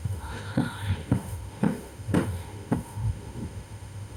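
Sharp clicks and taps of a metal knife striking the table board as it cuts down through a soft purple block, about five short strikes roughly half a second apart.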